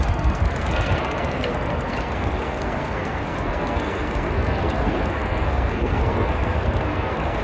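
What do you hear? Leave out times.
Wind buffeting the microphone.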